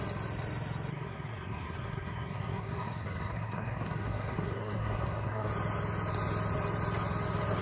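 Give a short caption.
Ride-on power trowel's engine running steadily as its rotating blades finish fresh concrete, a low hum with a steady whine above it. It grows gradually louder as the machine comes closer.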